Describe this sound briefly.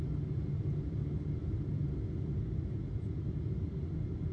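Steady low rumble of engine and airflow noise inside the cabin of a Boeing 777-200 twinjet descending on approach to land, heard from a window seat beside the wing and engine.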